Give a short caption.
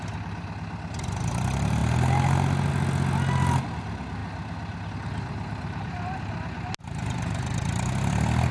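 Diesel engines of a farm tractor and a backhoe loader running steadily with a deep hum.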